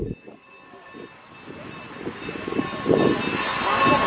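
Norfolk & Western 4-8-0 steam locomotive No. 475 working in reverse, its puffing exhaust growing louder as it approaches. A short thump at the very start.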